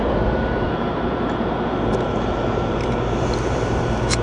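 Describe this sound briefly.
Air-conditioning condenser running with its newly replaced fan motor: a steady fan rush over a low electrical hum.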